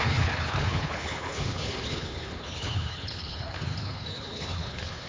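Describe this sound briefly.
Volleyball players' shoes squeaking in short chirps and shuffling on a hardwood court, with dull thuds of footsteps, all echoing in a large sports hall.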